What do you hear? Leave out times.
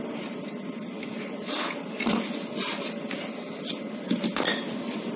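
Scattered light clicks and taps of a soldering iron, wire leads and the plastic hot-air-gun housing being handled while the switch leads are desoldered, a dozen or so irregular knocks over a faint steady background.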